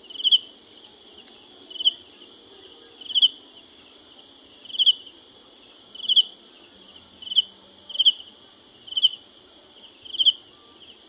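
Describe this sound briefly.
Night insects calling faintly: a steady high-pitched trill.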